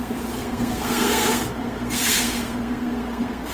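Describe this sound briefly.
Articulated robot-dog toy figures being handled and shifted on a table: repeated brushing swishes and a few light clicks as they are moved and set down, over a steady electrical hum.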